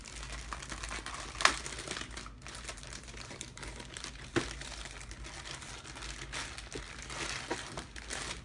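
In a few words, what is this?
plastic bag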